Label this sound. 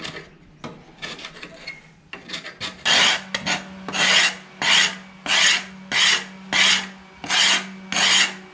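paint scraper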